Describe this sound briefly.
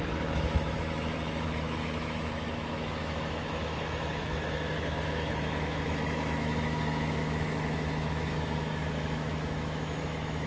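Semi truck's diesel engine running steadily at highway speed in the next lane, mixed with tyre and wind noise. The drone holds even throughout.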